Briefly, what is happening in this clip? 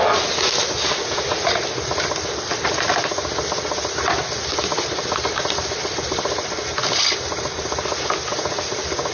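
Scattered light taps and scrapes on the floor of a plastic tub as metal tweezers hold out a worm and a small gecko moves about.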